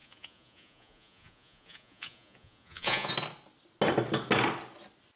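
Tin snips cutting 1.2 mm sheet steel, which is thick for the snips: a few faint clicks, then two loud cutting bursts about two and a half and four seconds in.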